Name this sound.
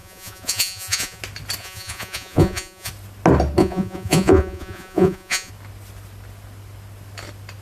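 metal tools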